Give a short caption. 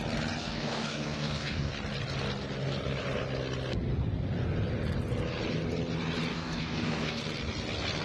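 Two de Havilland Canada DHC-1 Chipmunks flying in close formation, their single piston engines and propellers running with a steady drone. The engine note shifts in pitch a few times.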